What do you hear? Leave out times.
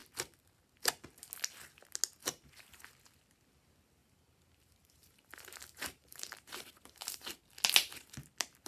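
Glossy slime being squeezed and kneaded by hand, giving irregular runs of sharp clicks and pops, with a couple of short pauses.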